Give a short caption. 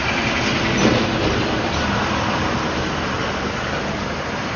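Darjeeling Himalayan Railway steam locomotive standing with steam up beside road traffic, giving a steady hissing and running noise.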